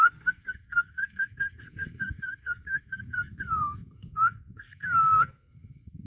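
A person whistling to call a dog: a fast run of short whistles on one pitch, about five a second, then a few longer whistles, the first sliding down in pitch, the last held about four and a half seconds in.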